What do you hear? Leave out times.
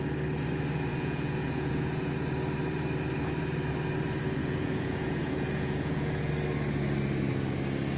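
Hidromek HMK 102 backhoe loader's diesel engine running steadily under working load.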